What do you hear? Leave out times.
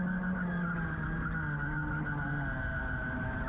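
Rotax two-stroke kart engine at racing speed, heard from onboard the kart.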